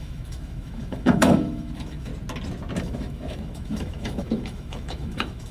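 Plastic front cover of a gas boiler being fitted and screwed down with a hand screwdriver. There is a loud knock about a second in, then scattered light clicks and scrapes.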